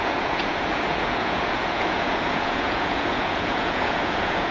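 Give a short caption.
Flowing river water: a steady, even rushing hiss.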